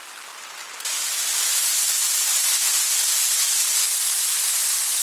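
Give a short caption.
Water falling from a mossy rock face and splashing onto a dirt road.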